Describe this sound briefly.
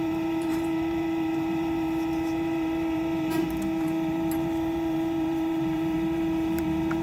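Hydraulic press's motor and pump running idle: a steady, unchanging hum on one strong tone with fainter tones above it. A few faint clicks and paper rustles come from the sheet being marked and folded on the press bed.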